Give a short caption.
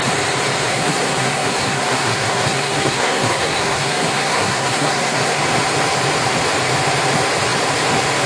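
Heavy rain beating on a car's roof and windshield, heard from inside the cabin, with spray from the tyres on the flooded road.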